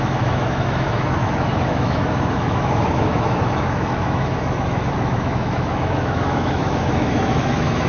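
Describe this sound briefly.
Truck engine running steadily while the truck drives.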